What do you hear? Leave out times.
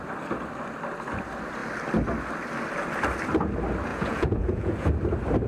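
Log flume boat floating along a fibreglass water channel: rushing, splashing water with wind buffeting the microphone and frequent short knocks.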